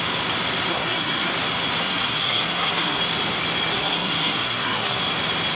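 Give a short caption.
Metal lathe running steadily while turning a metal shaft: a constant mechanical drone with a low hum and a high whine.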